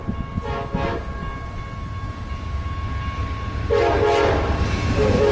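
Amtrak GE P42DC diesel locomotive's air horn sounding a series of chords: a short blast about half a second in, then two louder blasts near the end. A low rumble from the approaching train builds throughout.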